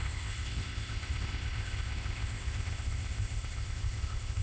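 Flood-damaged Dodge truck engine running at idle with a knocking inside the engine, which the owner takes for a bad connecting rod (a rod knock).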